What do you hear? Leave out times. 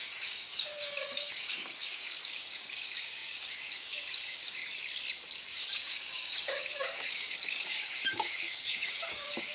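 A steady, high-pitched insect chorus, with a few short bird chirps.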